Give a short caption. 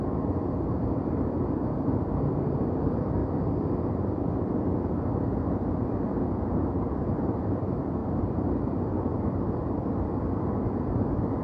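Night-time downtown city ambience: a steady, low rumble of distant traffic with no distinct events standing out.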